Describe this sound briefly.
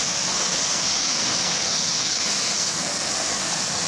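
Mountain stream cascading over rocks in a small waterfall.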